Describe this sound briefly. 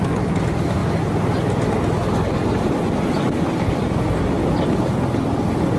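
Miniature ride train running steadily along its track with a low rumble and hum.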